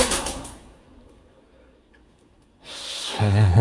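Feral pigeon taking off from a stairwell step, its wings clapping rapidly for about a second. Near the end comes a breathy exhale, then a low, drawn-out vocal sound.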